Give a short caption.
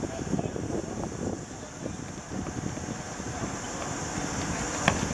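Camcorder field sound from a football game on a hard court: wind buffeting the microphone over a steady high hiss.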